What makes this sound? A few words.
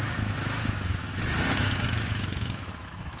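ATV engine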